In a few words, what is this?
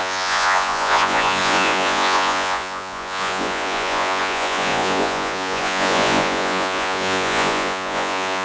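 ocean waves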